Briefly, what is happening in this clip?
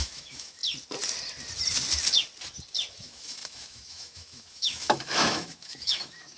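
Close rustling and scuffling of rabbits moving in straw bedding as a buck tries to mount a doe, mixed with the phone rubbing against fur and hay.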